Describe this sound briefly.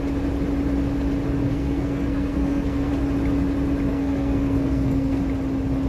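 Loud whine from a double-decker bus's engine cooling fan, heard inside the upper deck over the low rumble of the diesel engine.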